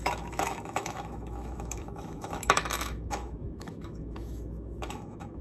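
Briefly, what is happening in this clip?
Clinks of a drinking glass and a spoon, with stretches of pouring as milk goes into a glass and cookies are dropped in.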